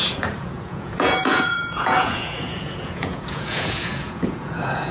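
Dishes clinking: three sharp knocks in quick succession, the first two ringing briefly.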